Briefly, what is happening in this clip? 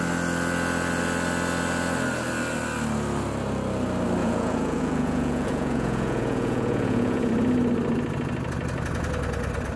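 Petrol lawnmower engine spun up by an electric drill on the flywheel nut, catching and running fast and steady with its throttle jammed open.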